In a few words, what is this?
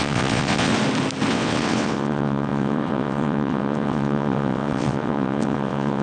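parakeet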